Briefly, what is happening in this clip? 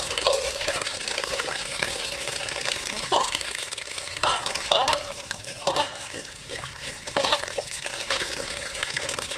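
Tap water pouring onto pork legs in a metal basin, with knives scraping the skin and scattered short scrapes and clinks.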